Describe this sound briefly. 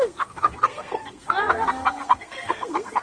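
Chickens clucking in a wire coop: runs of short, quick clucks mixed with higher calls that rise and fall.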